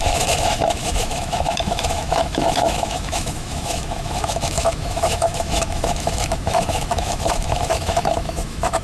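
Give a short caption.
Continuous crinkling and rustling of material handled close to the microphone, over a steady tone.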